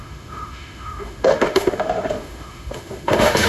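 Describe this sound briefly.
Jaguars snarling and growling at close range.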